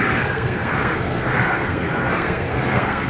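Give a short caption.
Handheld butane torch burning with a steady hiss that swells and fades a little as it is passed over a freshly poured resin flood coat, heating the surface to bring up and pop the air bubbles.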